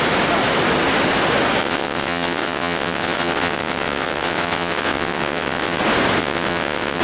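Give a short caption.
Snoqualmie Falls rushing: the steady, unbroken roar of a large waterfall.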